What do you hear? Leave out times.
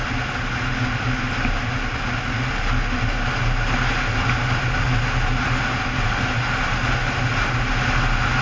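Sport motorcycle engine running at a steady cruise, with wind rushing past the microphone.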